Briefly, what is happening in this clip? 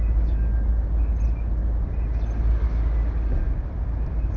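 Steady deep outdoor rumble with an even hiss over it, dotted with a few short high chirps.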